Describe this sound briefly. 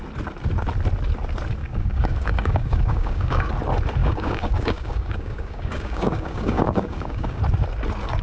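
Mountain bike rolling down rocky singletrack: tyres crunching and clattering over loose stones, with many small knocks and rattles from the bike.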